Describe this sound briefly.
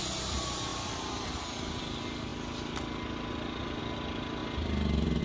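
Craftsman 2500i inverter generator's small engine running, its speed rising and falling as the load changes.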